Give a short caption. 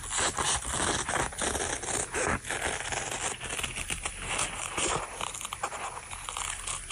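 Scissors cutting through batik fabric backed with a stiff double-sided fusible: a faint, irregular run of snips and crunches.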